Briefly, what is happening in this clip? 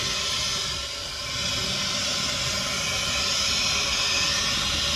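A blower running steadily, blowing air at the door, heard as an even rushing hiss.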